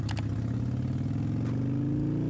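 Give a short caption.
Harley-Davidson Dyna's V-twin engine running low.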